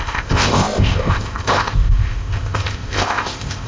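Footsteps on grass and dirt, a handful of uneven steps.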